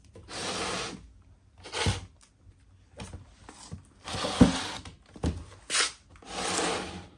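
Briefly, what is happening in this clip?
A hand rubbing across the textured wood-grain top of a JBL speaker cabinet.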